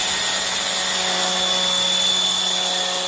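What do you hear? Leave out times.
Radio-controlled model helicopter spooling up on the ground.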